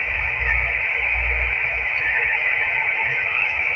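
Steady background hiss sitting in a fairly narrow upper-middle band, with a faint uneven low rumble underneath.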